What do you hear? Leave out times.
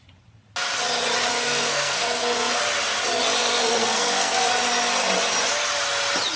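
Bosch table saw running and ripping wooden boards, in several cuts.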